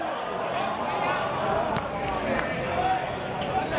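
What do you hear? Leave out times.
Players and onlookers shouting over one another during goalmouth play in a football match, with several sharp thuds of the football being kicked.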